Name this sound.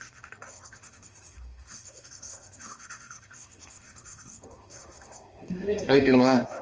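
pencil on paper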